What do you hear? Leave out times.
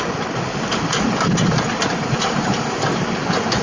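Komatsu crawler excavator's diesel engine running while its bucket works loose rubble.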